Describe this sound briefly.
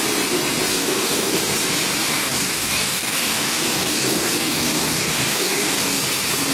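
CNC router machine running in the workshop.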